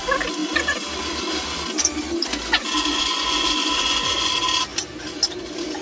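Water pouring into a bucket as it fills. About two and a half seconds in, a steady high-pitched tone joins for just under two seconds and then stops.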